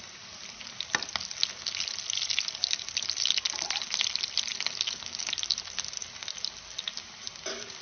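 Potato-stuffed bread rolls shallow-frying in hot refined oil in a pan: steady sizzling with dense crackling pops, busiest in the middle, and a couple of sharp clicks.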